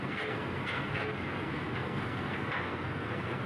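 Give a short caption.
Rotary piling rig's diesel engine and hydraulics running steadily, a constant low drone, with a few short clicks and knocks as the muddy drilling bucket works.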